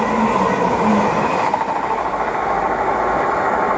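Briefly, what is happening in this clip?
Greater Anglia Class 745 Stadler FLIRT electric multiple unit running through the station past the platform.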